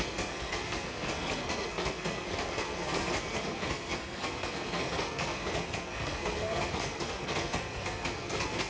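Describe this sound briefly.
A Tobu 8000 series electric commuter train approaching and running past close by, its wheels clicking steadily over the rail joints.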